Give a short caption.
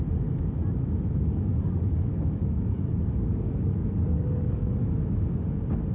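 Airbus A320-214 cabin noise during the descent: the steady roar of its CFM56 engines and the airflow past the fuselage.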